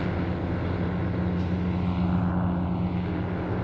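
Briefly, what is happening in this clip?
Police MD 500-type helicopter flying low overhead.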